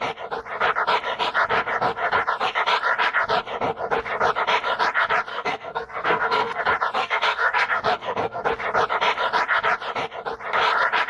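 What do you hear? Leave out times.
A dog panting rapidly and steadily, a continuous stream of quick breaths.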